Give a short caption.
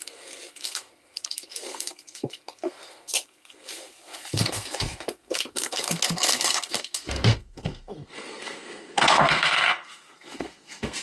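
A new road-bike brake/shift lever being unpacked from its cardboard box and plastic packaging: scattered clicks and knocks from handling the parts.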